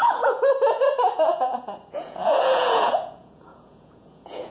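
Girls laughing: a quick run of giggles for about two seconds, then a longer breathy laugh that falls in pitch, before it goes quiet.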